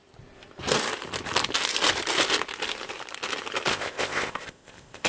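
A small clear plastic bag crinkling as it is handled and opened, with one short knock near the end.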